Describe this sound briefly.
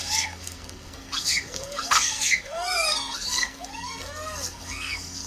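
A troop of macaques calling while they feed: many short, overlapping squeals that rise and fall in pitch, mixed with a few harsher, shrill shrieks.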